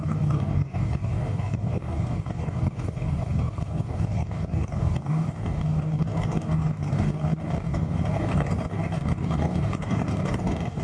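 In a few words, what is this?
drag car engine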